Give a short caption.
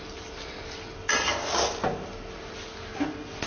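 Metal spatula stirring mashed potatoes in a steel pot, scraping and knocking against the pot a few times.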